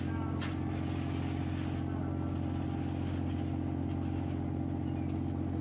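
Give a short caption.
Crab boat's engine running with a steady, even drone.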